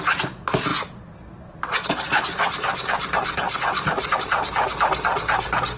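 Metal spoon stirring glue and slime activator fast in a plastic bowl, scraping against the bowl at about five strokes a second, with a short break about a second in.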